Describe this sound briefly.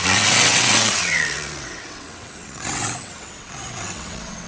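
Diesel engine of a modified Toyota off-road pickup revving hard again and again.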